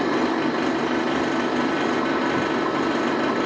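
Milling machine spindle running steadily with a twist drill cutting into a laser-cut steel part clamped in a vice.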